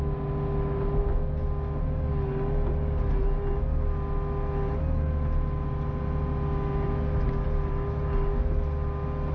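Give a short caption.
Hitachi ZX48U mini excavator's diesel engine running steadily under load as the arm and bucket dig, a steady hum with a constant whine on top.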